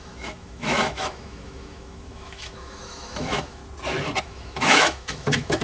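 A plastic credit card scraping thick acrylic paint and impasto gel across a stretched canvas, in several short scraping strokes, the loudest about five seconds in.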